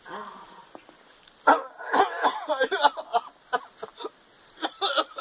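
Dog-like barking and whining: a quick run of short yelps and whines starting about one and a half seconds in, then a shorter run near the end.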